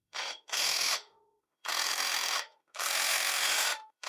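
Milwaukee M18 Fuel mid-torque cordless impact wrench hammering in about five short bursts, a fraction of a second to a second each with brief pauses between, as it runs down and tightens the nuts holding a drill's main opener bracket to the frame.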